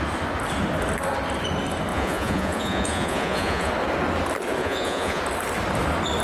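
Celluloid-type table tennis ball clicking off bats and the table in a rally, the single hits spaced out and irregular, over the steady background noise of a large hall where play goes on at other tables.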